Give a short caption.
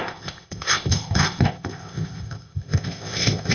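Metal parts of a chainsaw mill kit being handled on a wooden workbench: steel bolts, nuts and washers clinking, and metal rails and brackets knocking on the bench top, in irregular bursts.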